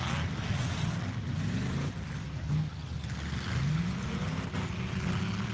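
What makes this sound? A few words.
race car engine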